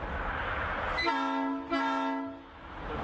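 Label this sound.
train horn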